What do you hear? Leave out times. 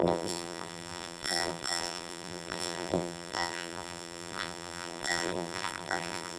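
Metal fork stirring sliced green tomatoes in batter in a glass bowl: irregular clinks of metal on glass, some ringing briefly.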